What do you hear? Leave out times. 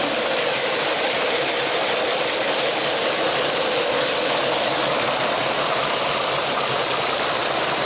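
Water gushing from a pipe and splashing over a small Archimedes screw, a steady rushing noise.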